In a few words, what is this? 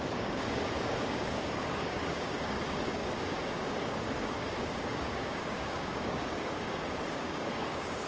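stream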